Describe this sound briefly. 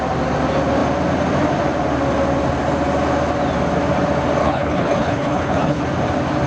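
World War II DUKW amphibious truck's engine running steadily, driving its propeller through the water. A constant drone with a held tone on top.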